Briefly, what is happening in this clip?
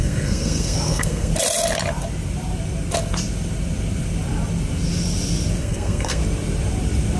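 Scattered light clicks and taps of bamboo skewers being handled as tempeh cubes are threaded onto them.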